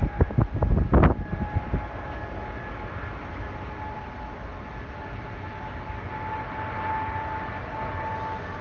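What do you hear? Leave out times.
Boeing 777 twin-engine jet airliner spooling up for takeoff.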